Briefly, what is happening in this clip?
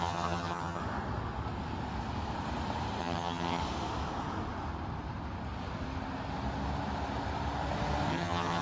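Road vehicles driving past one after another, the engine and tyre noise swelling and fading as each goes by.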